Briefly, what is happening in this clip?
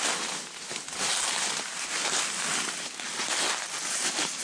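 Footsteps crunching and rustling through dry leaves and undergrowth, a swell of crackling with each step.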